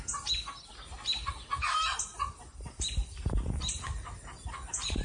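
Chickens clucking and calling, with two loud knocks on the microphone, one just after the start and one about three and a half seconds in. The sound cuts off suddenly near the end.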